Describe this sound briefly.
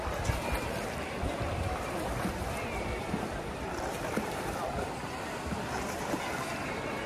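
Spectators' scattered shouts and calls over a steady wash of crowd noise and splashing pool water.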